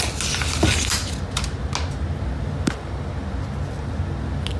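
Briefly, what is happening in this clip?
Handling noise from unboxing a Boosted Stealth electric longboard: irregular clicks, scrapes and rustles as hands move the board and its packaging.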